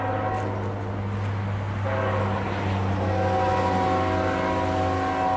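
Train's multi-chime air horn sounding long, held blasts, with a brief break in the chord about two seconds in, over a low rumble. It is blowing for the approaching grade crossing.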